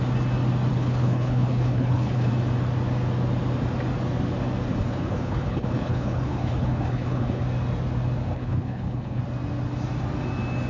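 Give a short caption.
Liebherr R 976 excavator's diesel engine running steadily under load as it digs and loads.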